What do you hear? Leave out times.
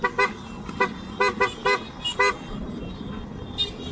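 Motorcycle horns giving short toots.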